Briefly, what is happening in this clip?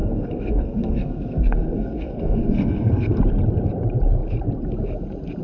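Scuba regulator breathing heard underwater through a camera housing.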